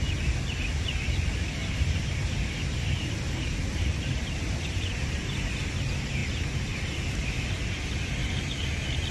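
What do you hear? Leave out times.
Steady outdoor ambience: a dense, continuous high chatter over a low rumble.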